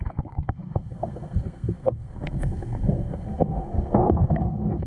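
Muffled underwater sound from a camera held just beneath the surface of a river: water sloshing and gurgling against the housing, with many small clicks and knocks and the high end cut off.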